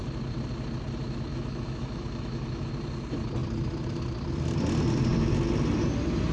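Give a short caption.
Cabin sound of a MAZ 203 city bus under way, its Mercedes-Benz OM 926 LA six-cylinder diesel running steadily.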